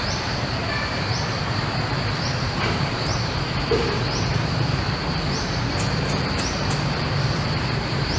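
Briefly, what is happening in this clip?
Insects droning steadily at one high pitch.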